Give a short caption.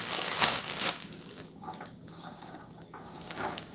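A clear plastic bag crinkling and rustling as dried moss and an artificial plant are handled into a glass jar.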